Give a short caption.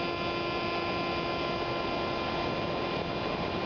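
Airflow rushing over the onboard camera of an EasyStar II RC foam plane in flight, mixed with the whine of its electric pusher motor.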